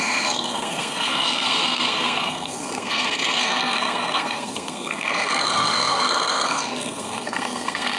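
Surgical suction tip running in the open abdomen, a hissing, slurping draw of air and fluid that swells and fades several times.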